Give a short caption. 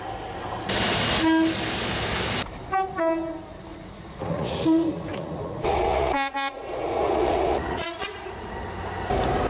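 Train horns sounding in a series of short blasts that alternate between a low and a high note, the two-tone pattern.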